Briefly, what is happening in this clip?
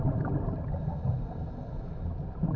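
Scuba regulator exhaust.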